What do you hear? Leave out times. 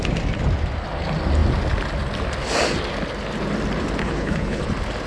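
Wind rumbling on the microphone over a steady hiss of rain, with a few light clicks and knocks as a fishing magnet is pulled from the water and handled.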